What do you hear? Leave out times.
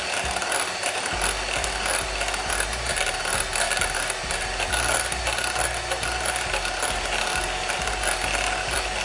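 Electric hand mixer running steadily, its twin beaters whipping cream in a glass bowl.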